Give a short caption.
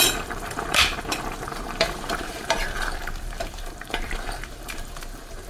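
Chicken caldereta simmering in a wok.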